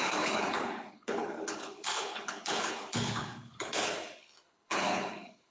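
About eight sharp clanks of kitchenware being handled, each ringing briefly and dying away, coming in an uneven run over about five seconds.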